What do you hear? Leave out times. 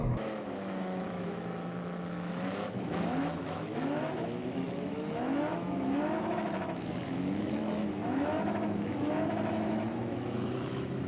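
Several demolition derby cars' engines revving and running at once, their pitch climbing and falling as the cars accelerate and back off, with occasional knocks.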